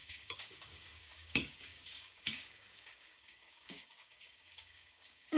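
A metal fork clinking against a ceramic dinner plate: a few sharp clicks, the loudest about one and a half seconds in. A brief voice-like sound comes near the end.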